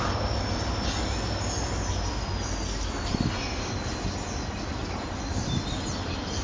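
The last wagon of a diesel-hauled rail-test train rolling away on the track, the steady running noise of its wheels on the rails slowly fading, with a faint thin high tone dropping slightly in pitch.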